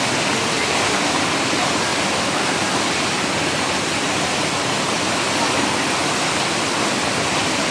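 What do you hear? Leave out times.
Steady, even rushing noise with no distinct events or changes.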